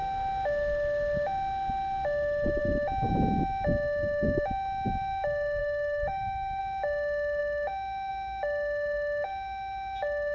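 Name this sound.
crossing alarm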